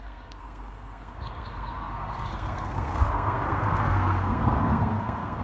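A passing road vehicle: a rushing sound swells over a few seconds, is loudest about two-thirds of the way through, then fades. A few faint bird chirps sound over it.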